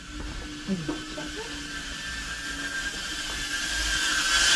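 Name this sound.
drone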